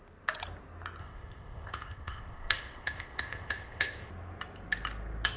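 Metal bar spoon scraping and tapping mango purée out of a small glass bowl into a stainless-steel cocktail shaker: an irregular run of sharp clinks, a few a second.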